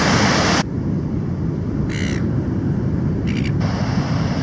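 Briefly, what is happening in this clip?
Steady surf and wind rushing on the microphone, its loudness jumping abruptly several times.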